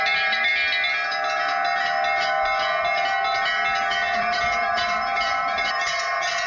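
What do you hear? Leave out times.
Many hanging brass temple bells ringing together, struck rapidly and continuously so their tones run into one steady ringing.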